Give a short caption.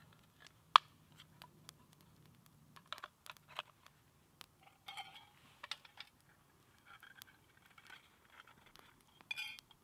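Wood campfire burning and crackling, with irregular small snaps and pops.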